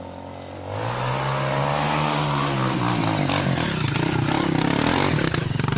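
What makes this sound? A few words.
dirt bike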